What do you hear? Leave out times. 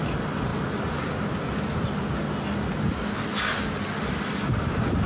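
Pressure washer running with a steady hum, its water spray hissing now and then as it hits the truck.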